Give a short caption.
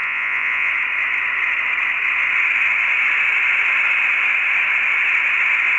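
Steady hiss of radio static on the Apollo 17 air-to-ground voice loop, with the channel open and nobody talking. It is thin and mid-pitched, with a faint steady tone beneath it.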